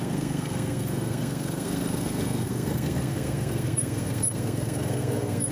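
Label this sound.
motorcycle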